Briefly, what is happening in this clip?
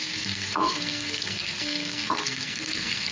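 Chicken thigh pieces sizzling as they fry in butter in a cast-iron skillet.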